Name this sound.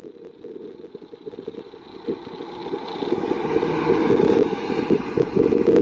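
roller coaster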